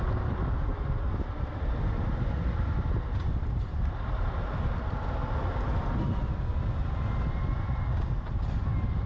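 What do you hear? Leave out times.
Scania R580 truck's V8 diesel engine running as the truck drives, with a few scattered clicks.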